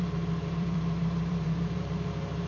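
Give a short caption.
Lamborghini Huracan Performante's 5.2-litre V10 starting up.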